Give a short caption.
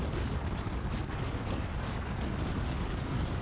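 Steady, loud wind buffeting the microphone of a camera held up through a moving car's open sunroof.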